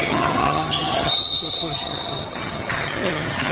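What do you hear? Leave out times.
A basketball bouncing on a hardwood gym floor, with players' and spectators' voices echoing around the hall.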